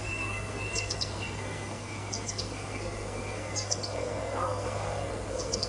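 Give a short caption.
Songbirds chirping.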